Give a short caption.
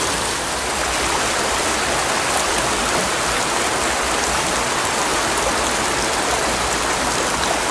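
Small mountain creek rushing steadily as it pours over a little cascade and runs across rocky riffles.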